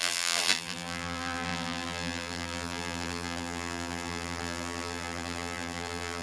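About a second of irregular splashing, then a mini excavator's diesel engine idling steadily.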